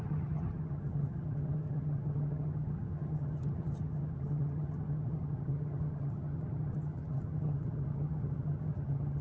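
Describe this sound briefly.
Steady cabin noise of a Boeing 747-8 airliner in flight, heard from an economy seat: a constant low rumble of engines and airflow. A few faint light rustles or clicks of handled snack packaging sit on top.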